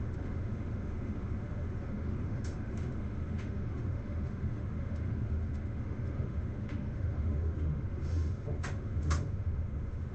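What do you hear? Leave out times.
Regional diesel multiple unit running along the track: a steady low rumble of the train in motion.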